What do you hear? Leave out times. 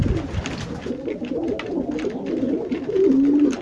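A flock of Serbian highflyer pigeons cooing, many low coos overlapping without a break. Over them comes a scatter of light clicks from beaks pecking grain out of a wooden trough.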